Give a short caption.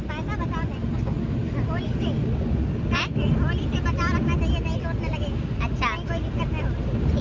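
Steady low road and engine rumble inside the cabin of a moving Tata car, with people's voices over it at times.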